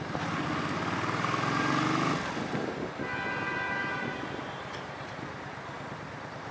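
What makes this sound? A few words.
engine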